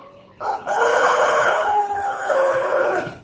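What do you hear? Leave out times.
Crossbred roosters (pelung, ketawa and bangkok crosses) crowing.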